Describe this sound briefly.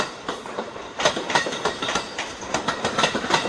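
Tobu 100 series 'Spacia' electric limited-express train pulling away and running past.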